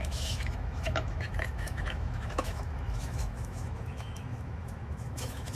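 Hands handling and pressing glued kraft paper and card pieces together: faint paper rustles and a few light taps, over a steady low hum.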